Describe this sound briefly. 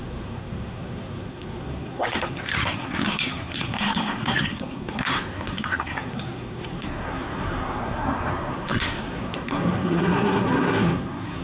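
Wet, sticky handling sounds of softened rice paper and a vegetable filling being worked by hand as rice paper rolls are wrapped.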